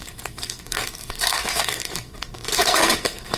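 Foil wrapper of a Panini Select basketball card pack crinkling as it is pulled open by hand, in a few crackly bursts, the loudest about two and a half seconds in.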